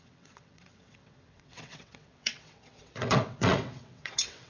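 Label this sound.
plastic panel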